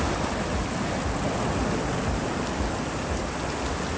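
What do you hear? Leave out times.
Steady rush of heavy rain and wind over a stormy sea, with wind buffeting the microphone.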